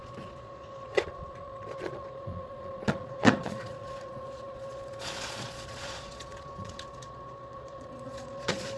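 A few sharp knocks and taps, the loudest about three and a half seconds in, and a brief rustle near the middle, over a steady high-pitched hum.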